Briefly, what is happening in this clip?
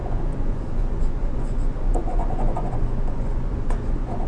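A coin scratching the silver coating off a paper lottery scratch-off ticket, in a few short bursts of scratching with pauses between them.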